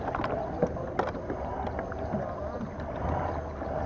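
Pedal-drive kayak being pedalled slowly: a steady whirr of the drive and water moving along the hull, with a few light clicks.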